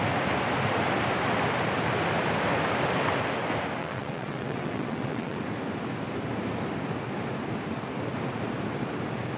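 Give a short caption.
Steady rush of a fast-flowing mountain river running over rocks.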